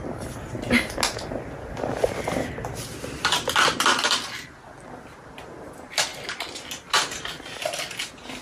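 Scattered light clicks and knocks of a kitten playing against a plastic toy on a tiled floor, with a cluster of louder clicks about three and a half seconds in.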